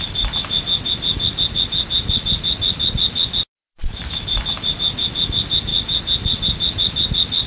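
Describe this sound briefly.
A looped background recording of insects chirring in a steady high trill.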